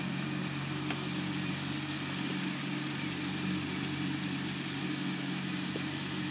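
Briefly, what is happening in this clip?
Massey Ferguson GC2600 compact tractor's diesel engine running steadily while mowing, a constant drone. A few brief sharp clicks.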